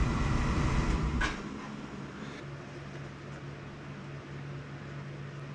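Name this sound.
oil burner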